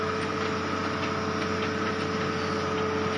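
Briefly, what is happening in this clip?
Diesel engine of a Hitachi Zaxis 210F amphibious excavator running steadily, with a steady whine over a low drone, heard from the operator's cab. A few brief knocks sound now and then.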